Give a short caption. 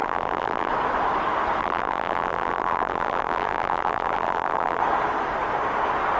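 GWR Castle class four-cylinder 4-6-0 steam locomotive 7029 Clun Castle working a passenger train under steam, heavy exhaust at the chimney.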